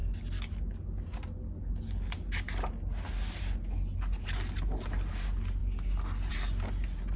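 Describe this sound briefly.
Pages of a hardcover book being turned by hand: paper rustling and flapping in short swishes and taps, over a steady low hum.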